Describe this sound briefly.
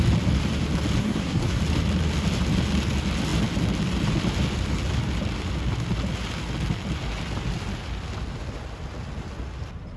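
Torrential rain pouring down in a flash-flood storm.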